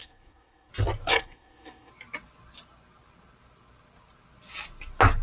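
A trading card sliding into a clear rigid plastic toploader, with faint scrapes of card and plastic, then two sharp clicks close together near the end.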